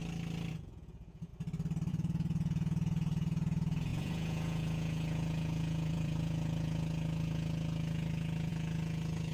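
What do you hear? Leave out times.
Engine of a motorized outrigger boat running steadily at cruising speed, with water rushing and splashing along the hull and bamboo outrigger floats.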